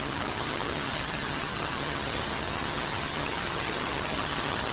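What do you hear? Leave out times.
Fast mountain stream rushing over rocks in white-water cascades, a steady loud noise of water.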